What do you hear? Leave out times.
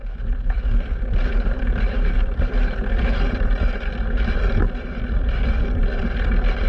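Steady rumble of wind and road noise from a fixed-gear bicycle in motion.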